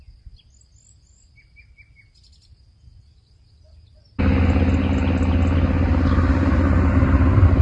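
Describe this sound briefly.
A few faint bird chirps over near silence.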